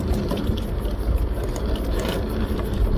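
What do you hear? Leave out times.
Radio-controlled rock crawler with a Hobbywing Fusion 2300kV brushless motor and two-speed gearbox, crawling over rock: a faint steady whine from the motor and gears.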